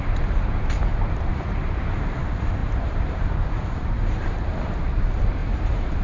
Songhu Road, Yangpu District - walking on the road
Aircraft flying through, Environmental sounds, in the Street, Suburbs, Traffic Sound, Beat sound construction site, Binaural recording, Zoom H6+ Soundman OKM II
Shanghai, China, 25 November 2013, ~12:00